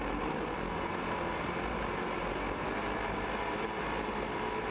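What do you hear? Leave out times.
Dirt-track sport modified's V8 engine running at racing speed, heard from inside the cockpit. The engine note rises and falls with the throttle.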